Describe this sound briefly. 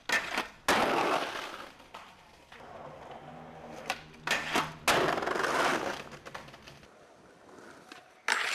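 Skateboarding at a metal handrail: wheels rolling on pavement, sharp tail pops and the board clattering and slamming on the ground, with stretches of the trucks grinding along the steel rail.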